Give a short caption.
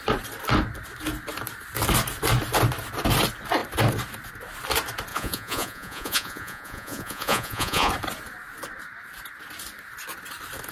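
Knife cutting through a raw red cabbage: dense, irregular crisp crunching and crackling as the blade splits the tightly packed leaves, with a few sharper knocks as the knife meets the cutting board.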